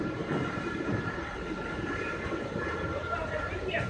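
An automatic fabric spreading and cutting machine running: a steady mechanical rumble with a thin, even whine.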